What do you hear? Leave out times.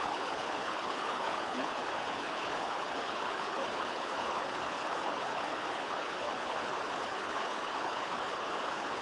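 Virgin River running high in a flash flood, its muddy water rushing steadily over rocks.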